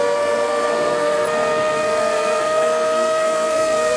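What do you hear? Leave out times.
Onboard sound of an RC multirotor's electric motors and propellers.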